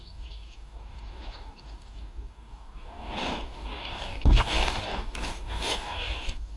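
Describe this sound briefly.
Clothing and gear rustling and scraping as a body-worn camera's wearer shifts position.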